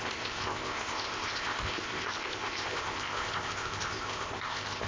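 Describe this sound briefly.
Heavy rain falling steadily, with many small drop ticks.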